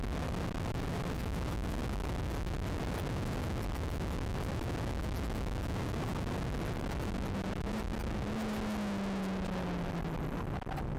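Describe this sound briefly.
Skip Barber open-wheel race car's engine running hard at speed, very loud.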